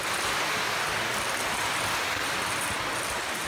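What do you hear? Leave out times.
Steady road noise of traffic passing on a highway overpass, an even hiss with no engine standing out. A few brief sharp clicks sound over it.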